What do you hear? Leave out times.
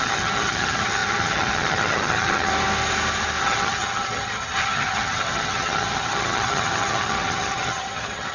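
Sawmill machinery running steadily: the motor-driven saw hums.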